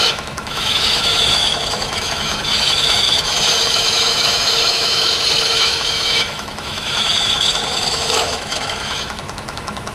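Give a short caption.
Wood lathe spinning a wooden blank while a hand-held turning chisel cuts into it: a continuous rasping, scraping cut as the wood is turned to a round shape.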